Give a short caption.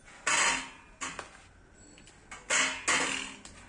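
Whole lemons set down one after another onto a perforated stainless-steel steamer plate, each landing with a knock on the metal; about five knocks.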